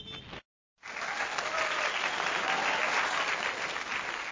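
Applause from a crowd, starting abruptly about a second in after a brief silence and cutting off abruptly near the end.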